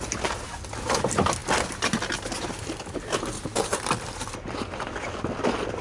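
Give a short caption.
Boots scrambling over loose, rough lava rock: irregular crunches, scuffs and knocks of footsteps and gear against the stone, somewhat quieter in the later part.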